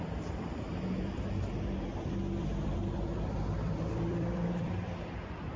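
A motor vehicle's engine running nearby, a low hum whose pitch steps up and down and grows louder in the middle before easing off.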